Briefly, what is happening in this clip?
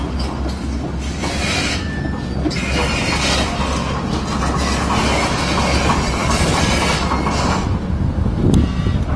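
Diesel engine of an XGMA tracked hydraulic excavator running steadily under load, with repeated knocks and cracks as it tears out brush and small trees.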